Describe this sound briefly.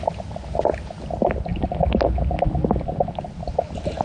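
Underwater sound of a pond where carp and goldfish swim.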